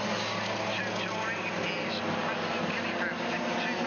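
A pack of racing karts' two-stroke engines buzzing around the circuit. The pitch of the engines keeps rising and falling as the karts accelerate out of corners and back off into them.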